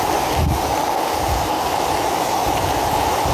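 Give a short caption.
Steady rain falling on concrete and plant leaves, an even hiss.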